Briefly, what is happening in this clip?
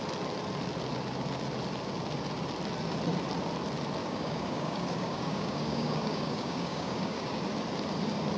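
Steady hiss of rain and rushing floodwater.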